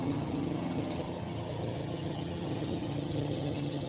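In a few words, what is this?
lawn mower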